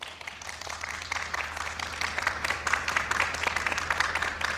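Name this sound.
applause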